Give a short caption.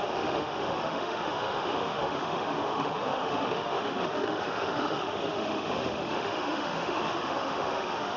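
Model trains running on tinplate track: a steady rumble and whir of metal wheels and electric motors that holds even throughout.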